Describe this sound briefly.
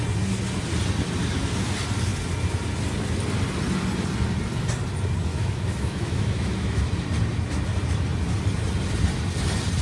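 Freight cars rolling past on steel wheels: a steady low rumble of wheels on rail with a few brief clacks.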